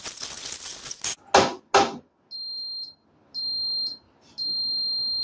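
Washing machine beeper sounding three steady high-pitched beeps, two short and a longer last one, after a rushing noise and two loud knocks.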